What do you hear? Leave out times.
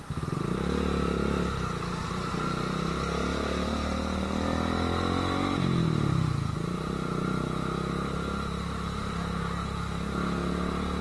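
Motorcycle engine running at a standstill.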